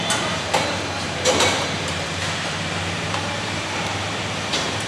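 Factory floor noise: a steady low mechanical hum, with a sharp click under a second in, a short clatter about one and a half seconds in, and another click near the end.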